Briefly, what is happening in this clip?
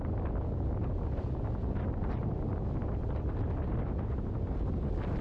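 Strong wind buffeting the microphone in a steady loud rumble, with the hiss and splash of a sailboat's bow wave and spray rushing along the hull as it drives through rough seas in about 30 knots of wind.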